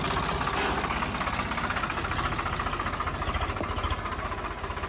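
Swaraj 744 FE tractor's three-cylinder diesel engine running steadily at idle with an even, rapid knock.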